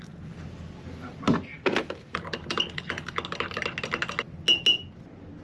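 A quick, irregular run of small hard clicks and clinks, ending with two sharp taps that ring briefly.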